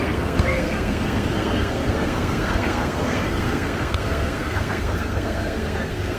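Small surf washing up the beach, with wind on the microphone and faint distant voices of beachgoers.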